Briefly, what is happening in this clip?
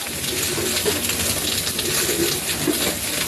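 Food frying in a pan while a spatula stirs and scrapes it.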